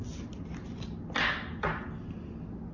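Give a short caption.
Tarot cards knocked against a tabletop.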